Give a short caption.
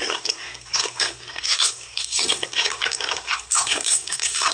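Close-miked biting and chewing of a kielbasa sausage: a dense run of small wet clicks and crackles from the mouth, coming in clusters with short pauses between.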